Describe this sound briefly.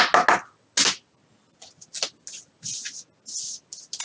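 Trading cards and their packaging being handled.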